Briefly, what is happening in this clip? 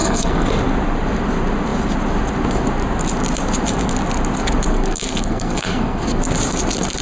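Clear plastic shrink wrap being picked at, torn and peeled off a phone's cardboard box, crinkling and crackling.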